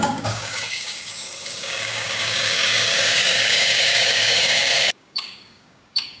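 Water running from a kitchen tap into a stainless steel pot, growing louder as it fills, then stopping suddenly a little after four and a half seconds in. Two short beeps from an induction hob's touch controls follow.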